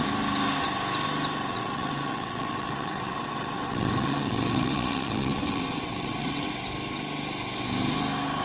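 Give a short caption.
An engine running steadily at a distance.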